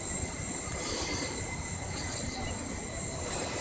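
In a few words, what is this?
insects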